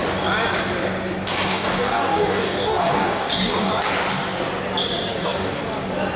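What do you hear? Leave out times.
Busy indoor badminton hall with a reverberant sound: sharp racket strikes on shuttlecocks at irregular intervals, short high squeaks of shoes on the court floor, and background chatter over a steady low hum.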